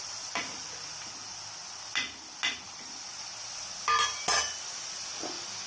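Murukku deep-frying in hot groundnut oil with a steady sizzle. A metal utensil clinks sharply against the pan several times as the pieces are turned.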